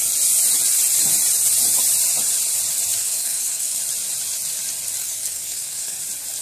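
Ginger-garlic paste sizzling in hot oil with onions and mutton in a pressure cooker, loudest just after it goes in and slowly dying down as it is stirred.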